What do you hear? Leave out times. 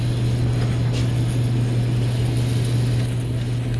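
Small tank-tread robot driven by servo motors, running steadily with an even mechanical hum and a few sharp clicks.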